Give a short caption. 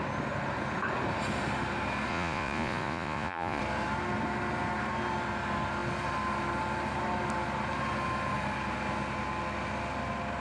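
Diesel engines of a Komatsu PC130 excavator and a six-wheel dump truck running steadily.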